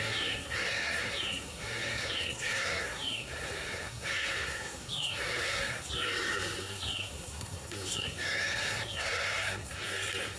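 A man breathing hard and fast while straining with his hands, a puff of breath about every three-quarters of a second.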